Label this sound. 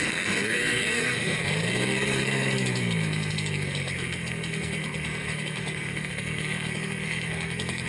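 motorcycle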